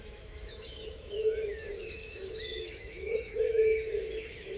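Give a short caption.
Birdsong field recording of many birds chirping over a low outdoor rumble, played back through an EQ with a narrow, boosted band at 440 Hz. This brings out a faint resonant A tone under the birds that swells and fades with the loudness of the recording.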